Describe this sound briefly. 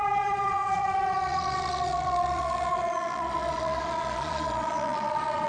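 Fire truck siren winding down in one long, slowly falling tone. Beneath it.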